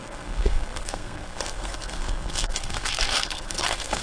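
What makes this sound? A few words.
card pack wrapper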